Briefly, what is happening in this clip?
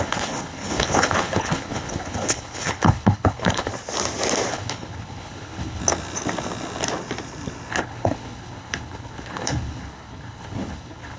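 Garment bag of thin non-woven fabric and clear plastic rustling and crinkling as a cat shifts about inside it.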